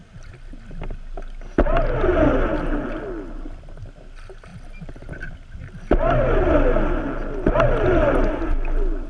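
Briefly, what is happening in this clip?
Underwater.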